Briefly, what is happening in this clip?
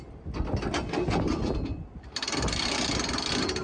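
Cattle bawling.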